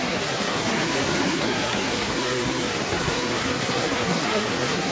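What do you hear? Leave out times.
Ocean surf: waves breaking and washing up a sandy beach as a steady rush of water that rises and falls gently in loudness.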